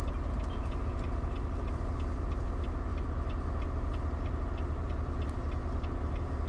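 Semi-truck's diesel engine running steadily under way with a strong low rumble and road noise, heard from inside the cab. A faint regular ticking sits above it, about two ticks a second.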